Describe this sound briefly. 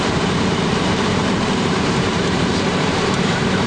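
Cabin noise of a Piper Cheyenne IIIA's turboprop engines and propellers during the landing rollout: a steady, loud drone with a constant low hum.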